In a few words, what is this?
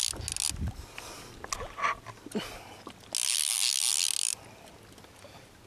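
fishing reel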